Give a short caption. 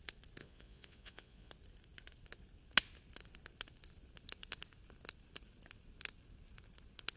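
Wood campfire crackling, with many sharp pops and snaps.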